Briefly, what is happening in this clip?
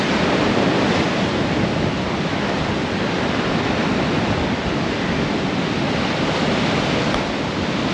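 Ocean surf breaking on rocks and washing up a sandy beach, a continuous rushing hiss that swells and ebbs with each wave.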